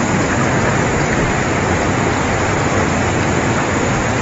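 Shallow stream running low over rocks, a steady even rush of water.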